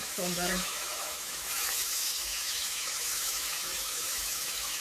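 Onions, tomato and carrot in broth sizzling and simmering in a pot, a steady hiss, while a wooden spatula stirs them around.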